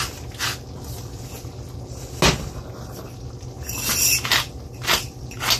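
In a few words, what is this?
spice grinder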